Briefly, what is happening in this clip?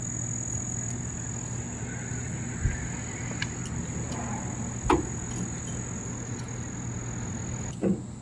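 Outdoor background: a steady, thin high-pitched drone, typical of insects calling, over a steady low hum, with a few scattered faint clicks and taps.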